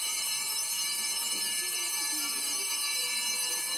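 Altar bells shaken without pause during the elevation of the consecrated host, giving a dense, steady, high ringing of many tones.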